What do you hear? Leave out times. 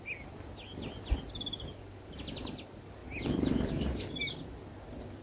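Small songbirds calling at a feeder: many short buzzy notes and thin high chirps throughout.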